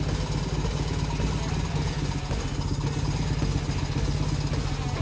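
Old forklift's engine running steadily with a fast, even pulse as the forklift is driven and its forks positioned.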